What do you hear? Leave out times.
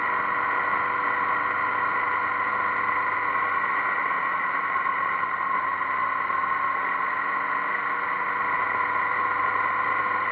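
Motorcycle engine running steadily at cruising speed, heard from on board the bike, over wind and road rush.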